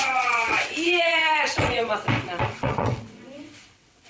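A child's drawn-out, straining voice, then a car tyre dropping onto a concrete floor with about four thumps as it bounces and settles.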